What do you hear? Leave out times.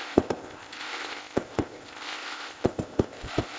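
Fireworks display.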